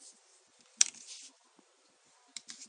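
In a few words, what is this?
lock picks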